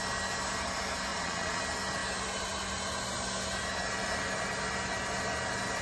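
Heat gun running steadily, a constant rushing blow with a low hum under it, warming fresh epoxy so it levels out flat.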